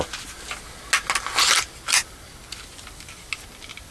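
Clicks and rattles of the Umarex Beretta 92 CO2 BB pistol being handled, with a single sharp, loud snap about two seconds in.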